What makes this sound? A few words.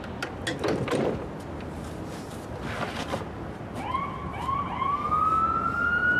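siren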